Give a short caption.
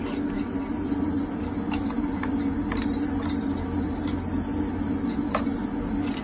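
Coca-Cola fizzing with scattered small crackles and clicks as welder current passes through it in a titanium anodising bath, over a steady low electrical hum from the stick welder.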